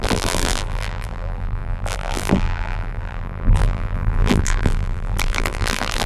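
Food containers and packets being moved about on cupboard shelves: scattered light knocks and clicks, with plastic packaging crinkling and rustling near the end.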